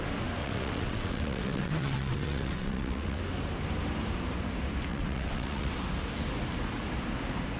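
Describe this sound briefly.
Road traffic: cars driving past close by one after another, each swelling and fading, over a steady low rumble.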